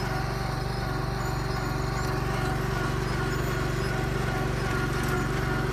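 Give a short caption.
Tractor engine running steadily at a constant pitch while pulling a bed-forming, plastic-mulch-laying planter across the field, with a steady rhythmic clatter from the implement.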